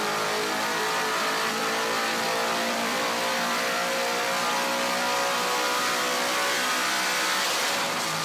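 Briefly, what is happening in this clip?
Fox-body Ford Mustang drag car's engine running hard at high revs under load on a chassis dynamometer, a loud, steady engine note.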